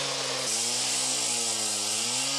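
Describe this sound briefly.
Pneumatic jackhammer driving an Oz Post steel spike anchor down through a concrete pad.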